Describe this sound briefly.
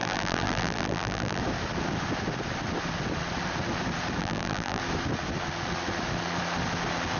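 General Electric W-26 window box fan running on high: a steady rush of air from the blades over the low hum of its shaded-pole motor.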